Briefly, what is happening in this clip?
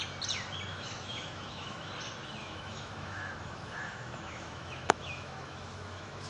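Morning bird chorus.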